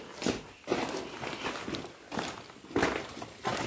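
Footsteps walking on a concrete floor, about two steps a second.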